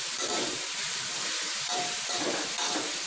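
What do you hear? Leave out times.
Cubes of skinless pork belly sizzling in oil in a wok.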